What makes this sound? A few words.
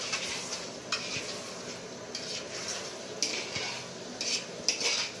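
spatula and wok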